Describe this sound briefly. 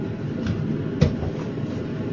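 Sponge scrubbing the underside of a kitchen range hood.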